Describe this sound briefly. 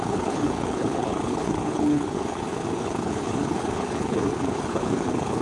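Small model-aircraft piston engines running steadily with a dense, unbroken engine noise.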